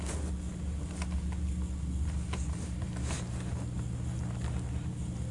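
A steady low hum with a few faint, scattered taps of fingers typing on a tablet's touchscreen keyboard.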